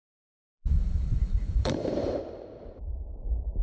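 A single shot from a Howa 1500 bolt-action rifle in .243, a sharp crack with a short rumbling tail about two seconds in. Low wind rumble on the microphone runs under it.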